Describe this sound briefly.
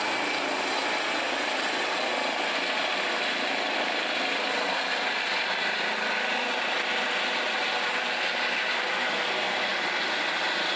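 Eurocopter EC135 rescue helicopter lifting off and climbing away: the loud, steady noise of its rotor and twin turbine engines, with a steady turbine whine running through it.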